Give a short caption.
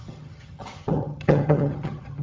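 Cordless drill driving screws into a Douglas Fir 2x4 stud.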